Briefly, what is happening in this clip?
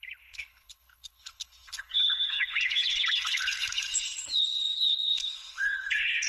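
Songbirds singing.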